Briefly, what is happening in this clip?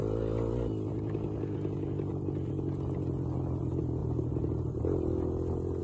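Honda TRX250EX quad's single-cylinder four-stroke engine running at a steady cruise.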